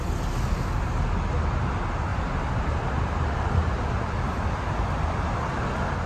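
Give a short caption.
Car driving along a street: a steady low rumble of engine and tyre noise with road hiss.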